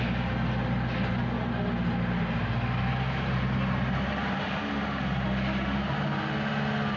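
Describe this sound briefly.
A motor engine running steadily at a low, even pitch.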